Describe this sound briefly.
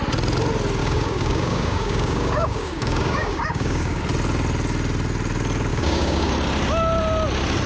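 Predator 212 single-cylinder four-stroke engine on a go-kart, fitted with a stage one kit, running steadily with an even pulsing exhaust, its level shifting a couple of times as the throttle changes.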